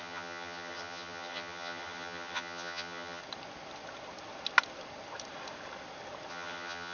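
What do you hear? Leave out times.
Underwater ambience picked up by a camera in its waterproof housing.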